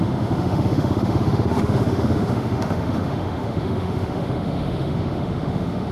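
A small motorcycle engine running as it rides close past, louder about a half to two and a half seconds in and then fading into steady street traffic. There are a couple of light knocks near the middle.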